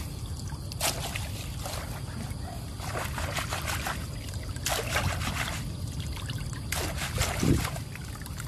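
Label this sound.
water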